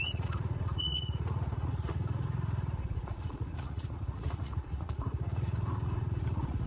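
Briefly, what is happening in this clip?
A vehicle's engine running steadily on the move.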